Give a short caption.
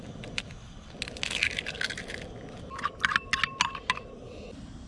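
An egg cracked open over a ceramic bowl, its shell crackling.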